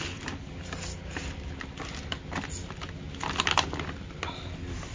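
Plastic packaging bags crinkling and rustling as they are handled, in irregular bursts of crackle, over a steady low hum.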